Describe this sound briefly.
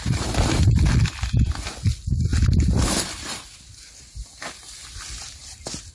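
Rustling and handling noises as a blueberry bush's bared root ball, just freed from its cut plastic pot, is lifted and moved about on a plastic tarp, with leaves and plastic rustling.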